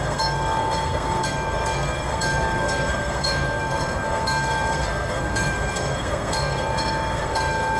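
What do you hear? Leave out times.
Level-crossing warning bell of an AŽD 71 signal, a classic mechanical bell, ringing on with rapid, even strokes to warn that the crossing is closed for an approaching train.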